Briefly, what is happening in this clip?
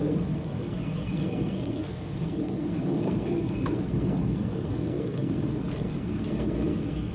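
Wood fire burning in a tin-can hobo stove, with many small crackles and pops over a low rumble. Birds call in the background.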